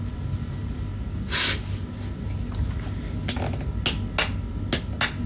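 A short, loud nasal breath about one and a half seconds in, then a run of sharp finger snaps starting about three and a half seconds in, roughly two a second and unevenly spaced.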